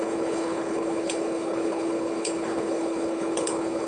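Steady hum of the running Amiga 4000 with one held tone in it. Four light mouse-button clicks are heard, about a second apart, the last two in quick succession like a double-click.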